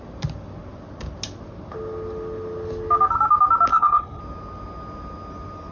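A US Robotics Courier V.Everything 56K modem dialing out over a VoIP phone line, heard through its speaker: after a few key clicks, the line's dial tone sounds for about a second, then the modem tone-dials the number in a quick run of about ten DTMF beeps. A faint steady tone follows while the call is put through.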